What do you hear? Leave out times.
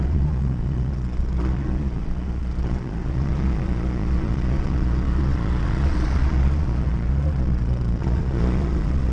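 Kymco Xciting 250 scooter's single-cylinder engine running while riding slowly in traffic, under a low rumble of wind on the microphone. The engine note rises and falls a few times as the throttle is opened and closed.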